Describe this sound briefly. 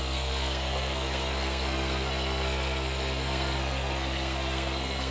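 Diesel tractor engines running hard together, a loud, steady deep drone with no change in pitch.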